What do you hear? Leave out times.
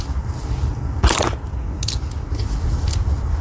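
Small clicks and taps of things being handled.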